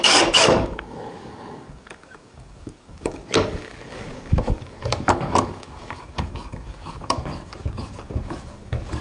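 Cordless drill driving a screw into a wooden cleat, running for about a second and a half and then stopping. After that come scattered light clicks and knocks as one-handed bar clamps are set on the cleats and tightened.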